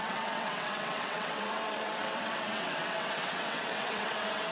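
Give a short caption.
Several 125cc two-stroke TaG racing kart engines running hard as the pack laps the circuit: a dense, steady buzz of overlapping engine notes, each shifting up and down in pitch as the karts accelerate and lift.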